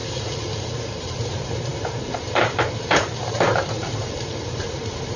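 Sliced zucchini and onion sizzling steadily in oil in a frying pan, with four sharp clicks about two to three seconds in.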